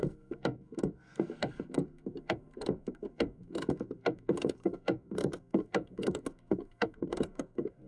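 90-tooth ratchet being worked back and forth, giving a fast, uneven series of sharp clicks, several a second.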